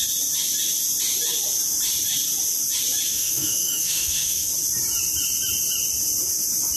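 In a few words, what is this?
insects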